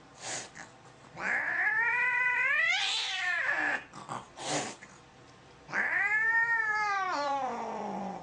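Angry tabby cat, held down by the scruff, yowling twice in long drawn-out calls that rise and then fall in pitch. Short hisses come just before the first yowl and between the two.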